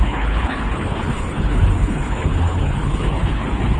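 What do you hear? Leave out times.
Steady city street traffic noise, a low rumble of car engines and tyres.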